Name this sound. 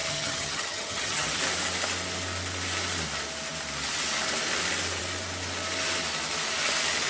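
vacuum cleaner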